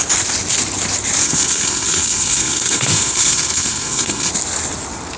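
Dogs' paws rustling and crunching through snow-covered dry leaves, grass and twigs as they sniff about, with one sharp snap about two and a half seconds in.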